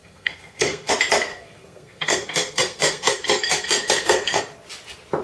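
Small hammer tapping on the steel auger shaft of a Craftsman snow thrower to drive the brass main drive gear off it, each blow a sharp metallic ring. A few blows come about half a second in, then a quick run of about fourteen at roughly five a second, then two or three more near the end.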